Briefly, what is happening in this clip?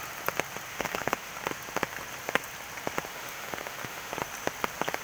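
Steady typhoon rain falling, with a dense, constant scatter of sharp individual drop hits close by.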